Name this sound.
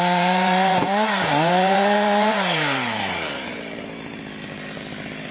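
chainsaw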